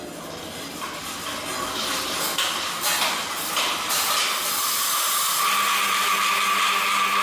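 Bicycle rear wheel, chain and brake disc spinning on a stand as the pedal crank is turned by hand: a mechanical whirr that builds in loudness and settles into a steady high hum. Near the end, a home-made electromagnetic disc brake, with two 12-volt electromagnets gripping the disc, is applied to bring the wheel to a stop.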